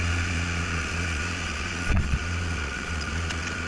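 Motorboat engines running steadily under way, a low hum with the rush of the wake. A single sharp knock about halfway through as the fish cooler is handled.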